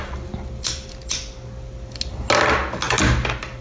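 Craft tools knocking and clattering on a tabletop as scissors are set down and a hot glue gun is picked up. A few sharp clicks come first, then a louder clatter about two and a half seconds in.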